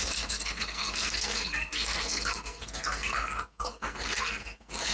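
Man gulping a drink from a glass, with irregular wet swallowing noises broken by two short pauses near the end.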